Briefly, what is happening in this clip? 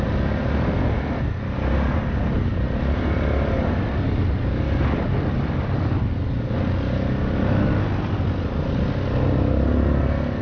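Dirt bike engine running as the bike is ridden, its pitch rising and falling with the throttle.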